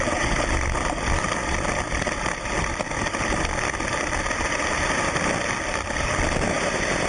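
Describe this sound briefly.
Skis running fast over snow, heard through a camera mounted on the ski: a loud, steady rumbling hiss broken by frequent knocks as the skis hit bumps.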